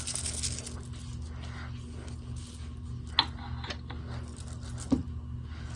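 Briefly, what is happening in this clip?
Rustling and scraping right at a phone's microphone as the phone is handled close up.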